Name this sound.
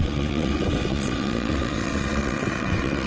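nail gun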